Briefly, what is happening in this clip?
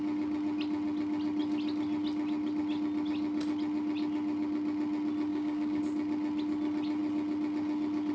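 A steady machine-like hum runs throughout with a fast flutter.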